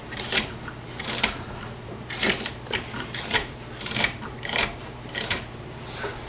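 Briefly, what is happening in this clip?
Hand carving knife cutting into a softwood board.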